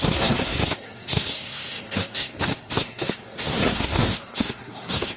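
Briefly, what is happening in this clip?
Compressed-air blowgun hissing as it blows down a motorcycle engine.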